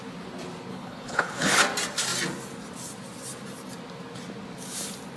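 Grain sample rubbing and scraping in a sheet-metal tray, with a louder scraping rush about one and a half seconds in, then softer swishes as a hand rakes through the seeds.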